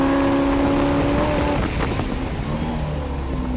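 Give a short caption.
C5 Corvette Z06's LS6 V8 at full throttle from inside the car, its note rising slightly with speed.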